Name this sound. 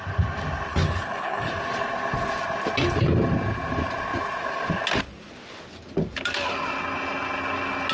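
power tools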